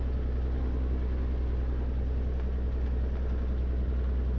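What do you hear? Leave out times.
Cirrus SR22's Continental IO-550 six-cylinder piston engine running at low taxi power, a steady low drone.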